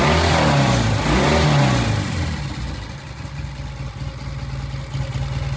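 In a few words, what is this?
motorcycle engine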